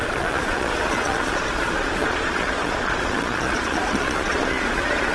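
Steady, even outdoor hiss of water, with no single event standing out.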